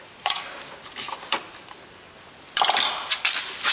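Sharp clicks and clatter of a plastic lawnmower wheel and metal hand tools being handled: a few single knocks, then a burst of rattling near the end.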